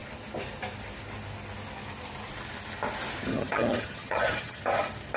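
Freshly fried soy asparagus pushed by a gloved hand out of a hot, oily frying pan into a large plastic bowl: a faint sizzle, then, a little past halfway, a run of about five quick scraping sweeps roughly every half second.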